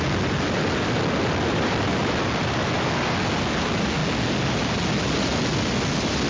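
Steady noise of a light high-wing aircraft in flight: engine drone mixed with rushing air, unchanging throughout.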